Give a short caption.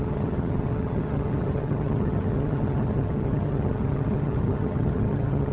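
A small aircraft's engine running steadily in cruise flight, holding one constant pitch throughout, with airflow noise around it.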